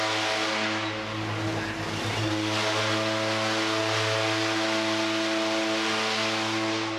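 Queen Mary 2's ship's whistle sounding a long, deep, steady blast, fading near the end.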